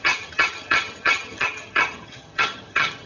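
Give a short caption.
Katakat.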